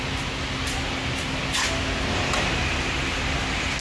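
A few light clicks, the loudest just under two seconds in, as the hood of a 2022 Toyota Hilux is unlatched and lifted open, over a steady background hum.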